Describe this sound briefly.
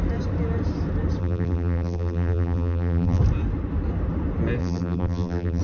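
Steady low rumble of road and engine noise inside a moving car's cabin while it drives at speed.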